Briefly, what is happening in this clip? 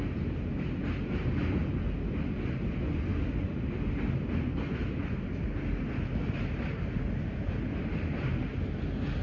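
New York City subway train (M line) running at speed, heard from inside the car: a steady rumble of wheels on the rails with repeated clicks from the rail joints.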